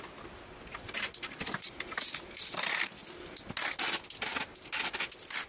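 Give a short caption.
Handfuls of British coins (£1 and 50p pieces) clinking against each other as they are picked from a pile on a desk and sorted for counting: rapid clusters of metallic clicks, with a couple of quieter stretches.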